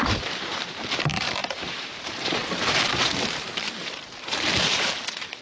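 Leaves and small branches of a walnut tree rustling and crackling in irregular swells as a climber moves through the canopy, with a few sharp knocks.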